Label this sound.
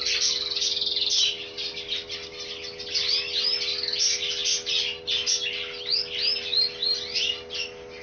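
finch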